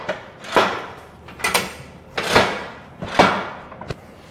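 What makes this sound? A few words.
knocking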